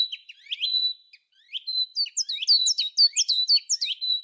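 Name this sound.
bird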